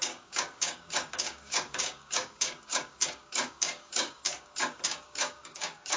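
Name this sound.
hydraulic press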